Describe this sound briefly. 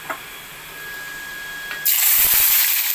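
Ginger and garlic pieces going into hot oil in a metal kadhai.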